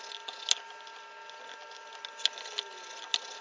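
Wooden rolling pin rolling out a thin sheet of baklava dough on a wooden board, heard faintly: a few sharp wooden clicks, the loudest about half a second in, over a faint steady hum.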